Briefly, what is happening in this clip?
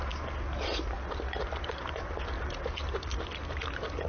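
Close-miked eating of sticky wide potato noodles.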